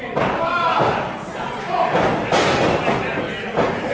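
Wrestling ring taking a loud thud about two and a half seconds in and a smaller one near the end, as the wrestlers move across the canvas, with voices in a large hall.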